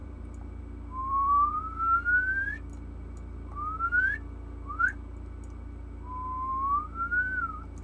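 A person whistling four upward-sliding notes: a long slow rise, two quicker short rises, then a long rise that dips slightly at its end.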